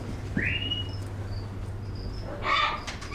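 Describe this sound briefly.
Blue-and-gold macaw calling.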